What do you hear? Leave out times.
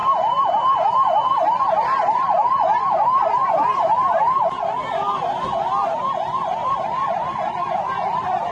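Emergency-vehicle siren in a fast yelp.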